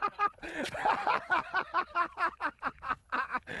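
Men laughing and exclaiming excitedly in quick, repeated bursts.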